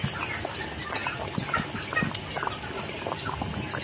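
Fish curry boiling hard in an open pan, bubbling with scattered small pops. Behind it, a high chirp repeats about three times a second.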